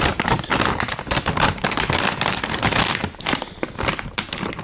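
Plastic bag of dry dog food crinkling as it is handled, a dense crackle that thins out over the last second or so.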